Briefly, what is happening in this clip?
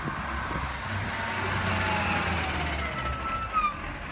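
Garbage compactor truck driving past with its diesel engine running.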